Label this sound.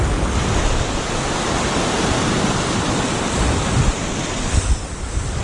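ocean waves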